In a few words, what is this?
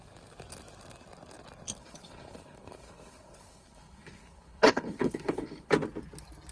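firewood logs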